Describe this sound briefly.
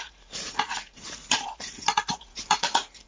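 Soaked rice being tipped from a dish into a pot of boiling stock.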